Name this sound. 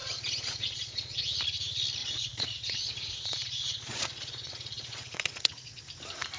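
rooster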